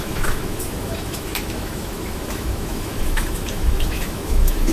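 Eating at a table: chewing and mouth sounds with scattered light clicks of a fork against a plate, over a low steady hum.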